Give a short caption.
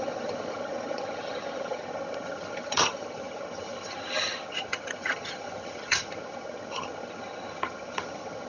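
Sharp clicks and light handling noises as a laptop RAM module is fitted into the motherboard's memory slot.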